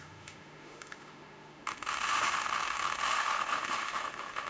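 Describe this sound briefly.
Granular laundry detergent (Spee Megaperls) rustling in a plastic measuring scoop and pouring out.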